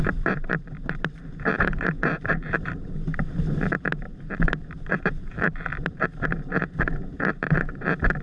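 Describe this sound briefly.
A 116-litre freestyle/wave windsurf board planing over choppy water, heard close up: wind buffets the microphone and the hull slaps the chop in quick, irregular knocks. It ends in a heavy burst of spray and splashing as the rig goes over.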